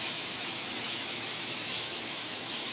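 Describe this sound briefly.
Automatic blister packaging and cartoning line running: a steady mechanical din of conveyors and packing machinery, with a faint regular clatter.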